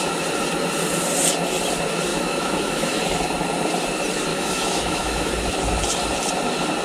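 Steady hissing background noise with a few faint steady hum tones and a brief brighter swish about a second in.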